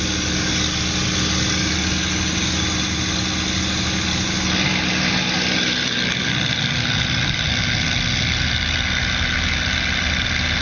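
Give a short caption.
Propeller fighter's V-12 engine and propeller droning steadily in flight, with wind rush, heard from inside the cockpit.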